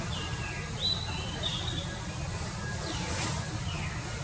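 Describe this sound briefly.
Small birds chirping over a steady low rumble.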